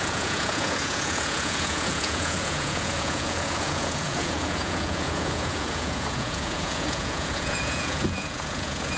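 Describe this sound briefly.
Engines of old Land Rovers and other four-wheel-drive vehicles running as they drive slowly past on a gravel track: a steady low engine drone under a dense, noisy rush.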